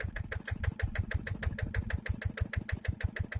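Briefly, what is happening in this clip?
Single-cylinder diesel engine of a two-wheel hand tractor, just started.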